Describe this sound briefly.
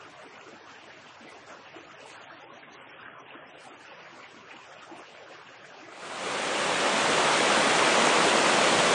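A shallow, snow-banked creek running over rocks, soft and steady.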